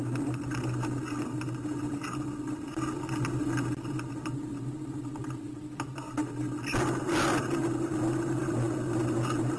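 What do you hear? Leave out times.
Riding noise picked up by a camera mounted on a moving bicycle: a steady hum with small knocks and rattles as it rolls over rough, cracked pavement.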